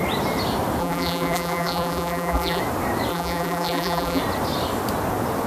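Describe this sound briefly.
Small birds chirping in short, scattered calls over a steady hiss of outdoor background noise.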